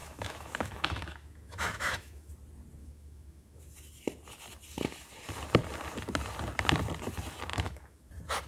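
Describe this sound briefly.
Pressed baking soda blocks being crushed and crumbled in the hands, in irregular runs of crunches and sharp crackles broken by short quieter pauses.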